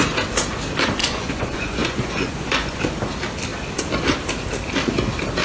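Close-miked chewing and mouth smacks from eating a mouthful of rice by hand, heard as a scatter of soft clicks, with fingers pressing and gathering rice on a plate.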